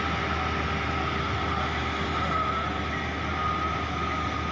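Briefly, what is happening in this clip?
A river ferry's diesel engine running steadily under way, a constant loud drone.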